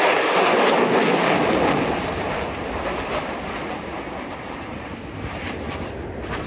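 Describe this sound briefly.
A fixed-wing aircraft flying past a display crowd.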